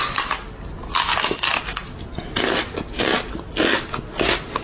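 A person's mock-biting mouth noises against a Pomeranian puppy's fur: an irregular string of short crunchy smacks, several a second.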